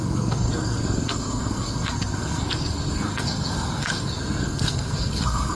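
Outdoor ambience of insects making a steady high drone, with a few faint bird chirps. Footsteps on a paved path give several sharp clicks, the loudest about three and a half seconds in.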